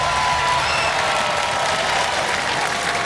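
Large studio audience applauding, a steady wash of clapping.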